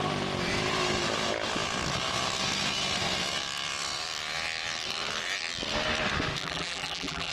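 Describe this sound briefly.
Engines of 250-class racing quad bikes (ATVs) revving hard and easing off as they race over a dirt track, their notes rising and falling again and again with several machines overlapping.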